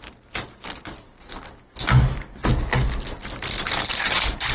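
Foil trading-card pack wrapper being torn open and crinkled by hand, starting about two seconds in with a low bump and running on as crackly rustling.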